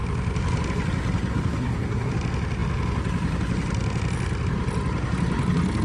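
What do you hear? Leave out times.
Boat's outboard motor running steadily at idle.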